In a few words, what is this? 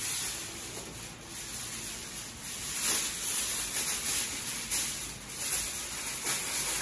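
aluminium foil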